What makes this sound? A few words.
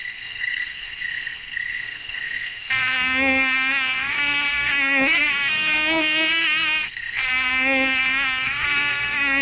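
mosquito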